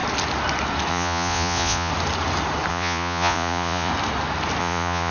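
Outboard motor idling on an aluminium cabin boat moving slowly at low speed, a steady low hum, with wind rushing on the microphone and a few faint sharp ticks.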